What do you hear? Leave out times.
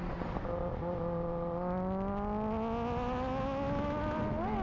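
Heavy wind rush on the microphone at highway speed, over a Kawasaki Ninja H2's supercharged inline-four whose engine note rises steadily as the bike accelerates.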